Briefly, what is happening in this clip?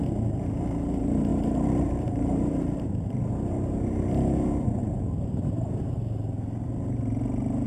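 Dirt bike engine revving up and down in repeated surges as the throttle is rolled on and off along the trail.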